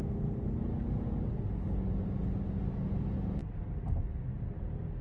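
A car driving at highway speed, heard from inside the cabin: steady engine drone with road and tyre rumble. About three and a half seconds in there is a short click, and after it the hum runs lower.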